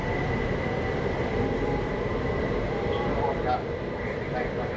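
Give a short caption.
Utsunomiya Light Rail HU300 tram running, heard from inside: a steady rumble of wheels on rail with a high whine and lower tones that slide up and down in pitch as the speed changes, and a few short knocks.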